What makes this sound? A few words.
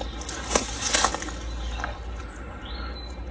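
bird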